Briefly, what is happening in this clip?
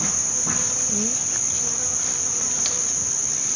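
Steady high-pitched insect buzz, one unbroken tone, with a few faint clicks scattered through it.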